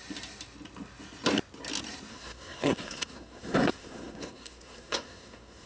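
A handful of sharp metal clicks and knocks from a socket ratchet and the mower's blade bolts as the bolts are loosened and removed, the loudest about three and a half seconds in.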